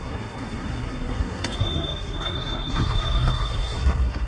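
Boat outboard motor that won't stay running, heard as a low engine rumble, with a sharp click about a third of the way in. A steady high beep follows and lasts about two seconds.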